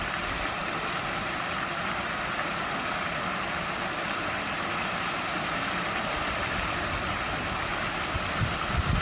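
Steady outdoor background hiss, with wind buffeting the microphone in several low gusts near the end.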